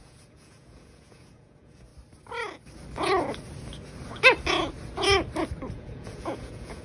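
Pomeranian puppy giving a string of short, high-pitched yips and little barks while play-fighting, starting about two and a half seconds in, about seven in all, each rising and falling in pitch.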